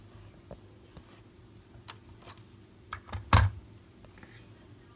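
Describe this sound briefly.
Scattered sharp clicks and knocks over a faint low hum.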